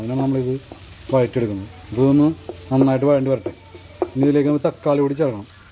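Sliced red onions sizzling in oil in a frying pan, stirred with a wooden spatula, under a person talking.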